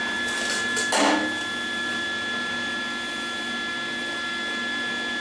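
Steady electrical hum with several fixed tones, typical of a MIG welder's transformer and cooling fan idling between welds, with no arc running. One brief, loud noise about a second in.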